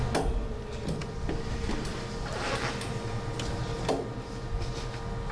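Steady low hum of a meeting room, with a handful of short rustles and knocks scattered through it.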